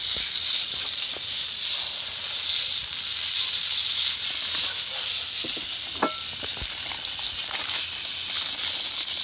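Hot dogs and kielbasa sizzling in a cast-iron skillet over a wood and paper fire: a steady hiss, with a few sharp crackles and pops from the fire.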